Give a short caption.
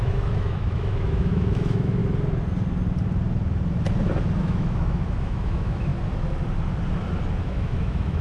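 City street traffic heard from a bicycle in the flow: motorcycle and car engines running close by.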